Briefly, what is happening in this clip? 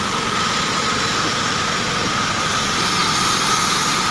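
Band saw running steadily with a high, even whine, its blade sawing short acacia logs into boards.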